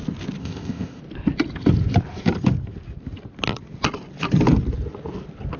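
Irregular clicks and knocks of hands and fishing gear moving about on a plastic sit-on-top kayak, with dull low thumps of wind buffeting the microphone.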